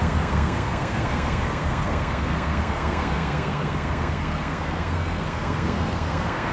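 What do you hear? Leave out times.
City street traffic.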